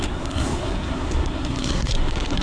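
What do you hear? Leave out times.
A folded paper instruction leaflet being unfolded and handled, crinkling and rustling in scattered crackles.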